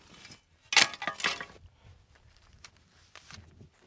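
A shovel blade scraping and crunching into crusty red sand, one loud gritty scrape about a second in lasting under a second, then only faint small ticks.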